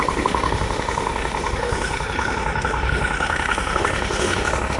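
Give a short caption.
A vehicle engine idling steadily, with a constant low rumble under the hiss of fast-flowing floodwater.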